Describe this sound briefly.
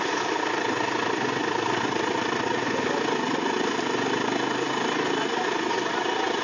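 Steady mechanical drone of an idling engine, with a constant hum over street background noise.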